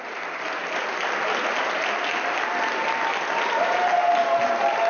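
Audience applauding, swelling up over the first second into steady clapping. A thin, steady held tone sounds over the clapping in the second half.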